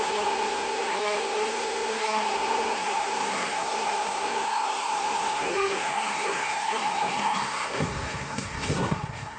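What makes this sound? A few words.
chainsaw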